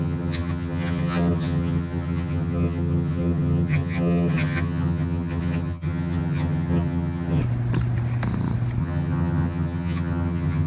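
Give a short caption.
Domestic cat purring steadily while being stroked on the head and chin, with a few short taps and scuffs.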